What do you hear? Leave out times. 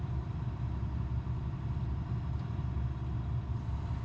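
CAT 336E excavator's diesel engine idling steadily.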